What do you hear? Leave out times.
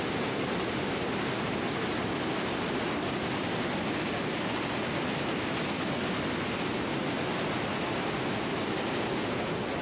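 Loud, steady rushing of the Yellowstone River's whitewater rapids pouring over the brink of a waterfall.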